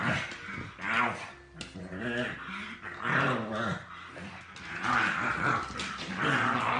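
Two small flat-faced dogs play-fighting, growling at each other in short repeated bouts, about one a second.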